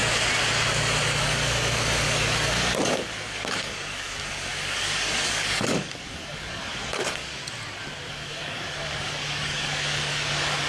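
Four sharp bangs from a mock battle, spaced between one and two seconds apart, over a steady low hum that drops away at the first bang and comes back near the end.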